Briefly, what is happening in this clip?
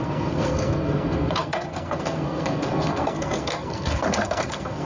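A classic motorcycle being kicked over and worked on without firing up: clicks and knocks from the kickstart and bike over a steady low rumble.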